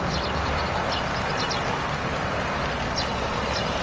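Hyundai wheeled excavator's diesel engine running with a steady low drone as the machine works a rock pile, with short high clicks now and then.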